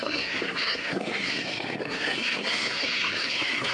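A large flock of gulls calling over and on the water, many squawking calls overlapping without a break, mixed with wingbeats and splashing as the birds crowd and land.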